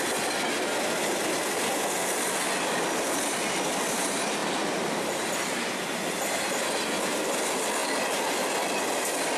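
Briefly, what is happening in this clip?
Union Pacific diesel freight train passing close by.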